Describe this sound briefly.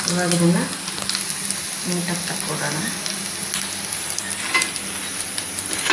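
A battered, potato-stuffed bread slice (bread pakoda) deep-frying in hot oil: a steady sizzling hiss with many scattered crackles and pops.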